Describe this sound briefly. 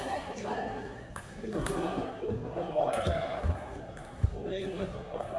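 Table tennis balls clicking off bats and tables at several tables, irregular sharp ticks ringing in a large hall, over people's voices.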